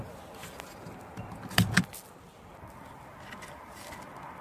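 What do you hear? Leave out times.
A few sharp plastic clicks and knocks from hands working clips and connectors inside a car door.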